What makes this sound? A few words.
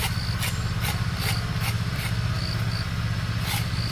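scraping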